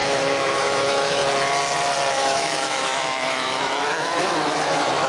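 Several 1600cc off-road race buggy engines running on a dirt track, their overlapping pitches rising and falling slightly.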